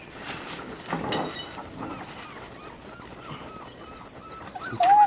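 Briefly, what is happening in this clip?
Young puppies giving short whimpers and yelps now and then.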